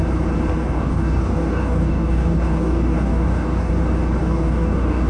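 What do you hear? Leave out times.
Bus running along the road, heard from inside the cabin.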